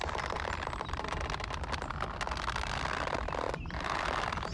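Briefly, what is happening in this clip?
Dry sticks clicking and clattering against each other as they are pressed into a stack by hand.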